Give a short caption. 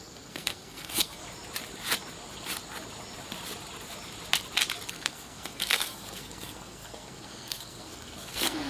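Irregular sharp snaps and cracks.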